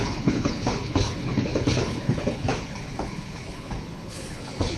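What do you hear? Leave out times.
Passenger train passing close by, its wheels clattering over the rail joints in an uneven run of knocks over a steady rumble.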